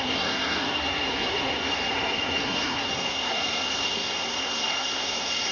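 Table saw running and trimming a wooden shelf board: a steady loud motor-and-blade noise with a constant high whine.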